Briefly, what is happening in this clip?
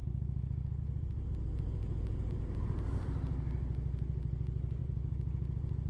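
A steady low engine drone that holds an even pitch.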